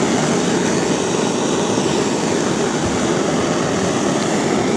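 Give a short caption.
Butane blowtorch on a cassette gas canister: gas starts hissing from the nozzle, three clicks from the lighter follow.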